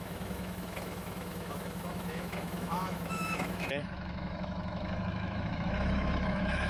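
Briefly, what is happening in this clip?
Land Rover Discovery 1's 300Tdi four-cylinder turbodiesel engine working at low speed as the truck crawls over rock, revving up in bursts and easing off.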